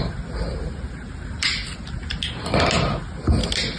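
Utility knife blade carving into a block of dry soap: several short, crisp clicks of the blade cutting through, with a longer scraping cut about three seconds in.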